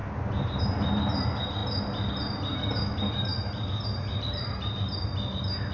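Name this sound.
songbird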